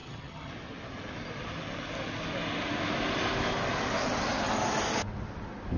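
Mercedes-Benz eCitaro battery-electric city bus driving toward the microphone: a steady rush of tyre and road noise that grows louder over about five seconds, then cuts off abruptly to a quieter outdoor background near the end.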